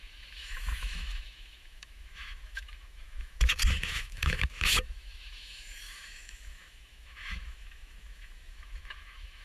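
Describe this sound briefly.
Skis scraping and hissing over packed snow, with wind rumbling on the helmet-mounted camera.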